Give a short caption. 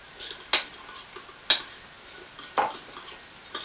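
A metal spoon clinking and scraping against a ceramic bowl while mixing butter and breadcrumbs.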